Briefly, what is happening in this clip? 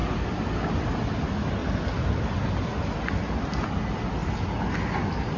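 Steady rumble of street traffic.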